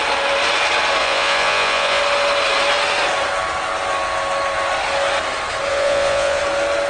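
Ecovacs Deebot X1 Omni robot vacuum running: a steady whirring rush with a steady whine on top, the rushing part dropping down about three and a half seconds in while the whine carries on.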